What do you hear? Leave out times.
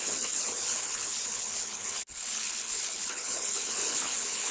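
Tomatoes and onions frying in oil in a steel kadhai, a steady high sizzling hiss, with light scrapes of the spatula as they are stirred.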